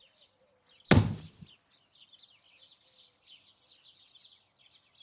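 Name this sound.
birdsong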